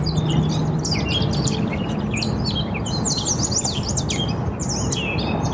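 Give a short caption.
A dense chorus of songbirds chirping and calling without pause, many short high chirps overlapping, over a steady low rush of background noise.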